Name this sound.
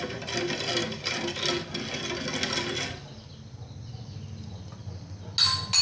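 spoon stirring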